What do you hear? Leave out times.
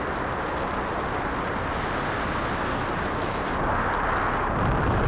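Paramotor in flight.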